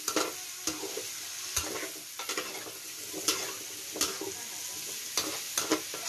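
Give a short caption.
Metal spoon scraping and knocking against a wok as cubed squash is stirred, with irregular sharp clacks over a steady sizzle of the vegetables sautéing.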